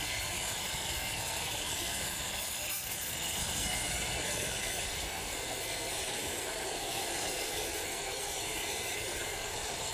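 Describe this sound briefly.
Flatcars, gondolas and boxcars of a long freight train rolling past.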